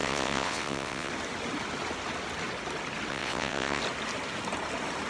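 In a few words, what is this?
sea waves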